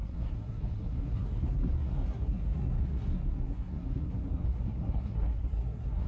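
Moderus Beta MF15 AC low-floor tram running along the track, a steady low rumble.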